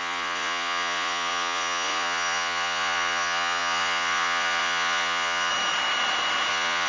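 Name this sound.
heat gun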